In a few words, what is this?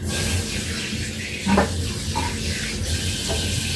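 water tap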